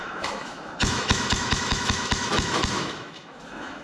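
Airsoft gun firing a quick string of about nine sharp shots in under two seconds, starting about a second in.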